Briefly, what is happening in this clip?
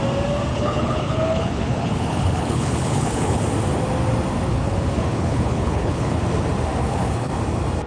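Express train at a station.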